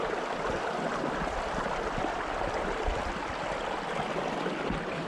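Steady rushing hiss of running water, like a mountain meltwater stream.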